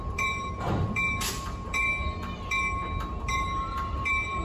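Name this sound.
train bell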